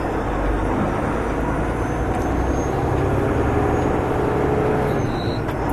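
Steady engine and road noise of a Peterbilt semi truck heard from inside its cab while driving, pulling a loaded flatbed trailer.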